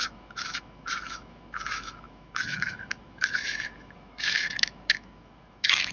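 Stainless steel tank sleeve of a Kayfun 3.1 clone rebuildable atomizer being unscrewed by hand: about nine short, faint scratchy rasps, one with each twist of the fingers on the threaded metal.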